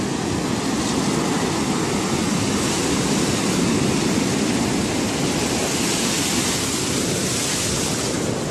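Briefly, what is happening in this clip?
Ala-Archa River in a sudden winter flood surge, rushing fast down its concrete channel loaded with slush ice and debris: a steady loud rush of water. It swells a little.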